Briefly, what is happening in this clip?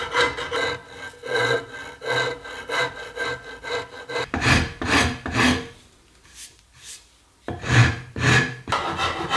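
Hand file and rasp working glued-up wooden table legs: runs of quick, rhythmic rubbing strokes.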